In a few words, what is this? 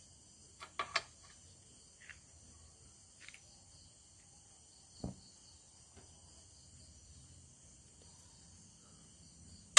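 cricket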